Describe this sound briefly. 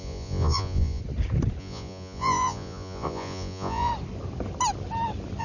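Rubber Easter-egg squeaky toys squeaking as corgi puppies bite down on them.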